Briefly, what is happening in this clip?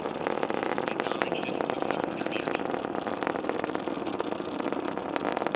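Distant rumble of the Falcon 9's nine Merlin first-stage engines, heard from miles away as a steady roar broken by sharp crackles.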